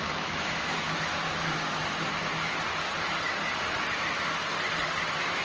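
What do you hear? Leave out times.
Model container train running past on a model railway, a steady rolling rattle of wheels on track over a low steady hum from the locomotives.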